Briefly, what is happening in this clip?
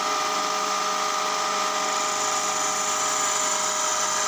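Milling machine running.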